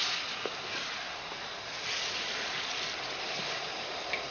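Hot oil and ginger-garlic paste sizzling in a large aluminium pot as peeled tomatoes are stirred in with a wooden spoon; the hiss swells right at the start and again about two seconds in.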